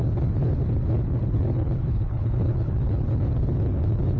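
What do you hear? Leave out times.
Steady low rumble with a faint hiss above it, unchanging throughout, with no distinct calls or knocks.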